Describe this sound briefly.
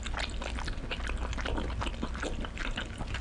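Close-miked wet chewing and mouth smacking on a mouthful of spicy braised monkfish, a rapid string of small sticky clicks.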